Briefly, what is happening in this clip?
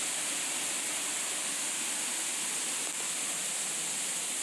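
Waterfall pouring over rocks.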